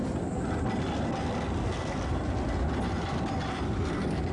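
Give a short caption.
Trams passing close by, Tatra T3s and a modern low-floor tram: a steady rumble of steel wheels on street rail, with rapid clicking over the rail joints and a thin high wheel squeal.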